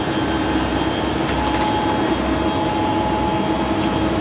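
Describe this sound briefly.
Steady whir of the International Space Station's cabin ventilation fans and equipment, holding several constant hum tones.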